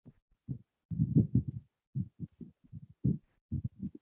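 About a dozen short, muffled low thumps at irregular intervals, with a denser run of them a little after the first second.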